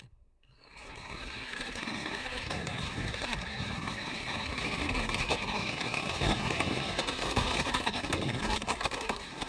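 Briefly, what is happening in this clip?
Electric motor and gear train of a Revell Lion 4x4 RC car, heard from a camera riding on the car: after a few faint clicks it starts up with a whine that rises in pitch as the car accelerates.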